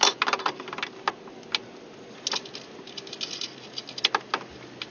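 Hand ratchet wrench clicking in short bursts as a bolt on the front crash support is turned, with light metallic clinks of socket and tool. The densest run of clicks comes right at the start, then a few shorter bursts spread through the rest.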